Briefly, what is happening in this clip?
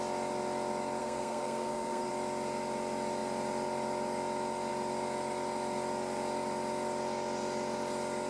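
Drywall texture hopper gun spraying knockdown mud on compressed air, with its air compressor running: a steady hiss of air over a constant motor hum, without a break.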